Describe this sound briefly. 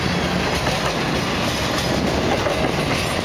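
Cars of a BNSF intermodal freight train, highway trailers on flatcars, rolling past close by: steel wheels running steadily over the rails.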